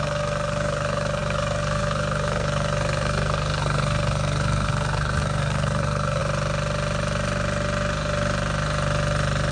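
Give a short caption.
Yanmar YDG5500E diesel generator with a single-cylinder Yanmar L100 engine running steadily with a hard knocking note.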